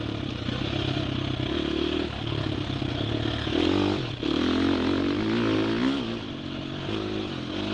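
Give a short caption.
Dirt bike engine revving up and falling off again and again while riding a rough trail, with scattered knocks and clatter from the bike over the bumps.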